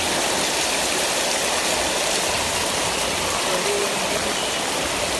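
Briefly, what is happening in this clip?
Manoa Falls, a thin waterfall, pouring down a rock face into a shallow pool: a steady, even rush of falling and splashing water.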